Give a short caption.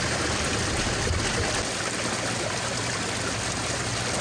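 Water from a small rock waterfall splashing steadily into a backyard pond.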